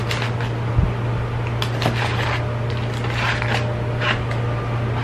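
Eating sounds: a fork scraping and poking at food in a paper-lined cardboard fried-chicken box, heard as short scattered scrapes and rustles, with chewing, over a steady low hum.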